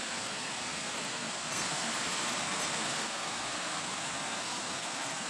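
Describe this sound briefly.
A rocky mountain stream rushing over boulders through rapids and small cascades, a steady, loud rush of water.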